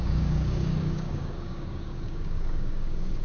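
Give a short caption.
Car engine and road rumble heard from inside the cabin of a car driving in traffic.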